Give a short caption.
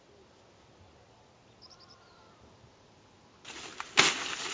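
Machete chopping through forest undergrowth.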